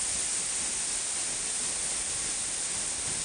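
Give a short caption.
A tall waterfall, about 100 feet, falling in spate after a day of rain, heard close to its foot: a loud, steady rush of water crashing into the pool below.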